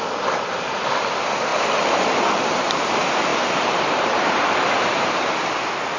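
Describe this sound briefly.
Sea surf breaking and washing up a sandy beach.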